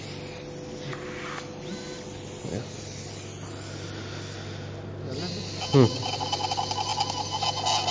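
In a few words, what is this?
surgical drill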